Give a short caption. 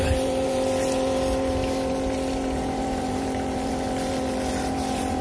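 Water pump running with a steady hum while a hose spray nozzle hisses out water.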